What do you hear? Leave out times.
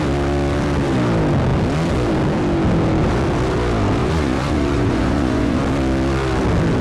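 Honda motocross bike's engine at race speed, revving up and dropping back again and again as the rider works the throttle and shifts through the gears.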